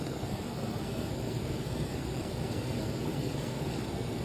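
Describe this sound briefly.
Steady rush of air around a glider's cockpit and canopy on aerotow, with a low drone underneath that does not change.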